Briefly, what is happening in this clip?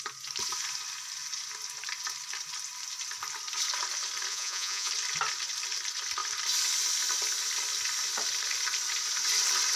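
Raw beef pieces sizzling as they fry in hot ghee in an aluminium pressure cooker.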